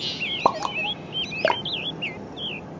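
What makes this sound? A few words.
birds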